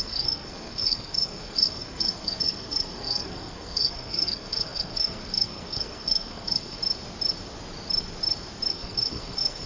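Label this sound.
cricket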